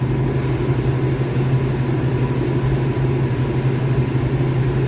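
Steady low electrical hum over a faint even hiss, with no clicks, beeps or other distinct events.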